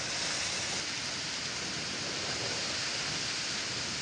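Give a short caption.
Heavy rain pouring steadily, with water gushing from a drain pipe onto the flooded ground.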